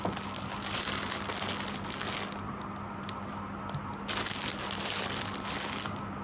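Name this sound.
plastic packaging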